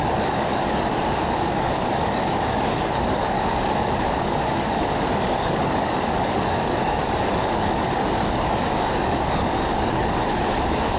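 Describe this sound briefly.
Steady rushing of river water pouring through a spillway, an even roar without breaks.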